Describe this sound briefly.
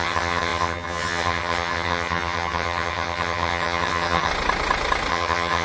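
Bus engine idling steadily with an even, pulsing beat.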